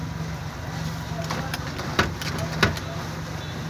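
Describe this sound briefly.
Suzuki Bolan van's engine idling with a steady low hum.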